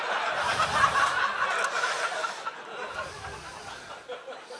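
Audience laughing at a stand-up punchline. The laughter is fullest in the first couple of seconds, then fades away.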